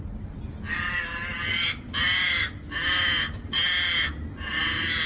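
A crow cawing: five drawn-out calls in a row, the first the longest.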